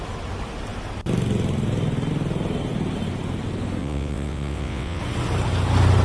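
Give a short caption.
Floodwater rushing along a flooded street as a steady hiss.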